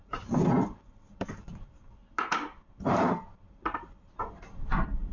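Hands handling the programmer adapter, its ribbon wires and the soldering tools on a desk: irregular knocks, taps and rustles, the loudest about five seconds in.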